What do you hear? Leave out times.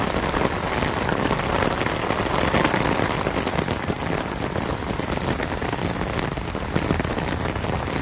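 Heavy rain falling steadily on wet stone paving and lawn: a dense, even hiss of countless drops.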